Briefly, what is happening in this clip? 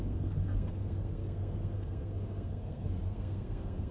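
Inside a Mercedes-Benz car driving in the rain.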